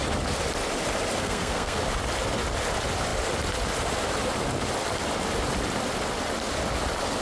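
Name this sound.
rain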